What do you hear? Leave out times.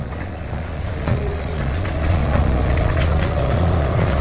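Skid steer's diesel engine running steadily under work, with scattered knocks and crunches of demolition debris.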